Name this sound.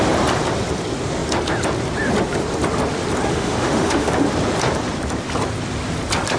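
sea waves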